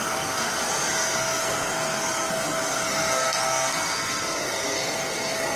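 Electric heat gun blowing steadily as it heats encaustic beeswax paint to overfuse it, with a faint steady whine from its fan and one sharp click about three and a half seconds in.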